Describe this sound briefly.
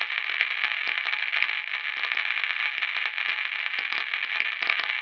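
Steady crackling static hiss, like an untuned radio, thin-sounding and without bass.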